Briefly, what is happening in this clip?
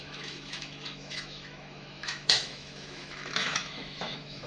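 A safety match being handled and struck on the side of a matchbox: a few short dry scratches.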